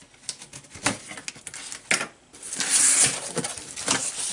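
Packing tape on a cardboard shipping box being cut and pulled open: scattered clicks and taps on the cardboard, then a longer rasping rip about three seconds in.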